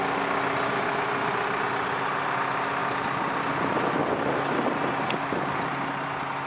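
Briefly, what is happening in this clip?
Diesel engine of a Liebherr A900C wheeled excavator running steadily at idle, heard up close.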